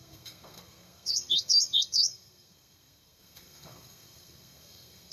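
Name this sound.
great tit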